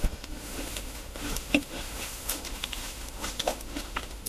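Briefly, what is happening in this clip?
Crunching and chewing of a frozen block of matcha shaved ice.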